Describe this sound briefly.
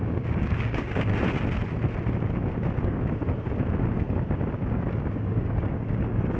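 Steady road and wind noise from a moving motorcycle, engine hum underneath and wind on the microphone.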